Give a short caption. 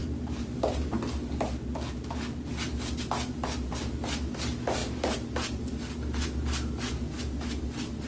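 Badger-hair shaving brush working lather onto a stubbled face.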